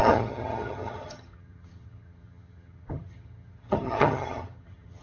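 Large paper muffin cases rustling and crinkling as they are pulled apart and set down on a kitchen worktop, with a light knock about three seconds in and two louder crinkles just after.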